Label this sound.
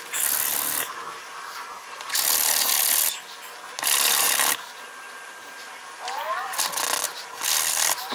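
hand sanding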